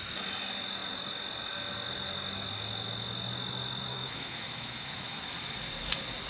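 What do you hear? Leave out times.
Crickets chirring in a steady, high-pitched chorus, shifting slightly in pitch and level a few times, with a few faint clicks and rustles.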